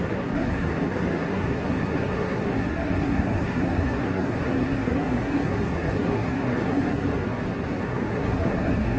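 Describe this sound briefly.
ATV engine running steadily while riding.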